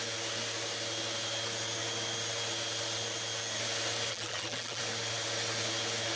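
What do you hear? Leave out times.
Electric random orbital sander running steadily with a constant whine, its pad sanding paint off a carbon fibre sheet.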